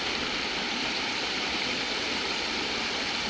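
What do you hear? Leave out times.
Creek water rushing over a flat rock ledge in a small cascade: a steady, unbroken rush of running water.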